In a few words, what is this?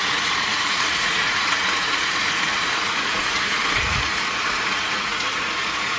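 frying meat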